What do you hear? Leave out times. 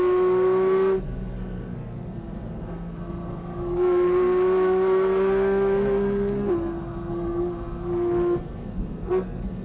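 Porsche 718 Cayman GT4 RS's naturally aspirated 4.0-litre flat-six under hard acceleration, heard from inside the cabin. Its pitch climbs through each gear and drops sharply at quick PDK upshifts, several times over. Between the pulls come quieter lift-off stretches with short throttle blips on the downshifts.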